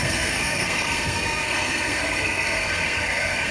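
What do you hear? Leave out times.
Steam locomotive Repton, a Southern Railway Schools-class 4-4-0, moving slowly along the track with a hiss and steady high ringing tones.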